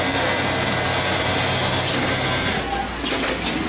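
Freight elevator doors sliding open: a steady motor whir with a hiss that cuts off about two and a half seconds in, then a single click.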